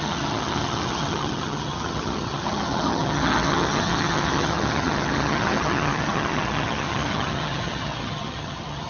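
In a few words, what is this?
ocean surf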